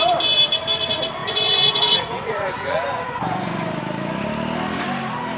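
Street traffic: a shrill vehicle horn sounds twice in the first two seconds, then a motor vehicle engine runs with a low hum, under faint voices.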